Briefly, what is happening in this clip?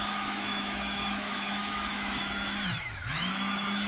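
Electric palm sander running steadily as it sands rust off a motorcycle brake rotor, with a high whine over the motor hum.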